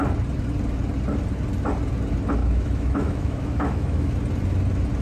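A meat cleaver chopping meat into cubes on a wooden cutting board: six sharp chops, a little under two a second, stopping a while before the end. Under them runs a steady low machine hum.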